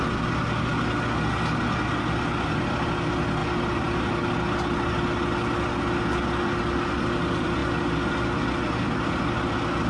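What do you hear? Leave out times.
Crane truck's engine running steadily while the boom lifts a rooftop unit.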